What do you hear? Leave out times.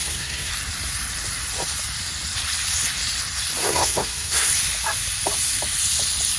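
Ground beef frying in a cast iron skillet over a wood fire, a steady sizzle.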